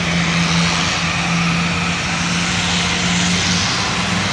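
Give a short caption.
Honeywell TPE331-12 turboprop engine of a converted Antonov An-2 running at taxi power as the plane taxis: a steady low hum under a wide propeller and turbine hiss.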